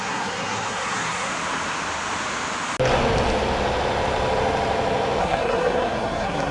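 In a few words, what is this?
car engine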